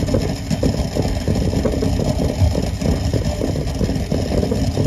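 Kettle of water heating on a kerosene stove and coming up to the boil: faint, irregular crackling and ticking from the water.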